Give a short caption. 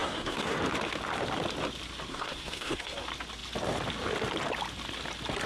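Black plastic sheeting crinkling and rustling as it is pulled and pressed down in shallow creek water, with scrapes and knocks of concrete blocks being set on top of it.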